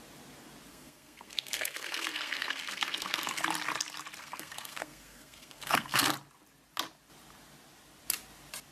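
Water pouring and splashing into a plastic bowl for about four seconds, then tapering off. A loud knock follows about six seconds in, then a few sharp clicks near the end as scissors snip the tip of a chocolate pen.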